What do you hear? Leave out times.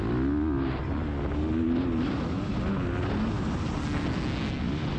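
Motocross bike engine revving up and dropping off again and again as it is ridden hard around the track.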